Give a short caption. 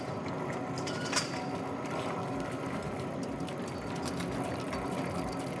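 Downhill mountain bike freewheeling, its rear hub ratchet buzzing steadily as the bike coasts over the dirt track.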